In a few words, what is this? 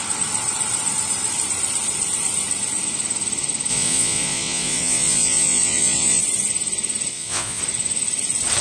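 laughter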